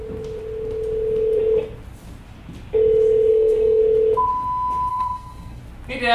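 Telephone ringback tone heard through a handset: two long, low tones, the second one cut short. A higher single beep follows it about four seconds in.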